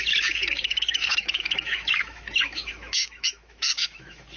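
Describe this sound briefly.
A group of budgerigars chattering: rapid warbles, clicks and squawks, near-continuous.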